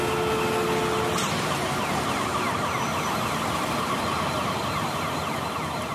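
Street noise with an emergency vehicle siren. It starts abruptly and fades slowly away.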